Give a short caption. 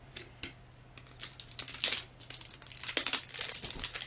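Handling noise from a stainless steel tiffin cook set being opened and checked: packaging crinkling and rustling.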